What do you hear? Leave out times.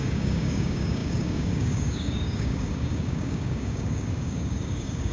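Outdoor ambience.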